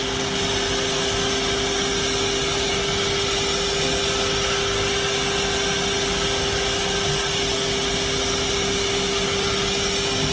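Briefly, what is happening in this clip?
Woodmaster four-head CNC router at work, its spindles running with a steady whine while the bits carve grooves into a wooden panel, over a constant hiss.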